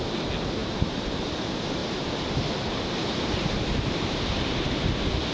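Big storm-driven ocean surf breaking continuously, a steady wash of noise, with wind buffeting the microphone in a rumbling low flutter.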